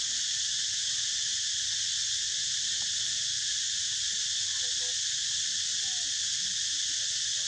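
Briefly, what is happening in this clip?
A steady, high-pitched insect chorus, loud and unchanging.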